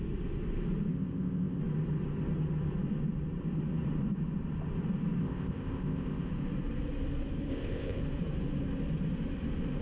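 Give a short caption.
Steady road and wind rumble heard inside the cabin of a Tesla Model 3 Mid Range RWD at track speed, with no engine note, mostly low in pitch, with a faint steady whine above it.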